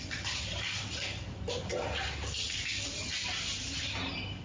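Water splashing on a flooded floor as it is scooped into a bucket and pushed along, in a series of short splashes.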